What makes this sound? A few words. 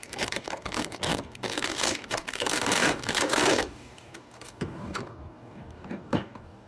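plastic packaging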